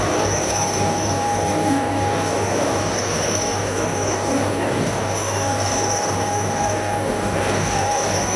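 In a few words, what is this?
oil press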